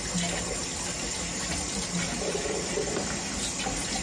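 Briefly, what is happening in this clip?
Kitchen faucet running into a stainless steel sink as hands are rinsed under the stream.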